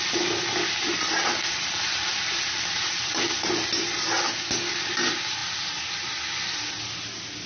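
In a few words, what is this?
frying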